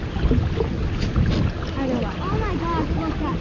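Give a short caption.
A steady low rumble, with faint distant voices calling now and then over it.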